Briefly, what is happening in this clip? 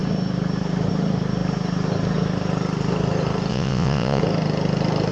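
A small engine drones steadily at an even speed, low and unchanging throughout.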